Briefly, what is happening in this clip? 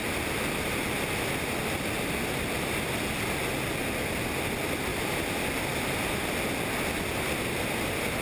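Helicopter in flight heard from on board: a loud, steady, unbroken rush of rotor and engine noise mixed with wind.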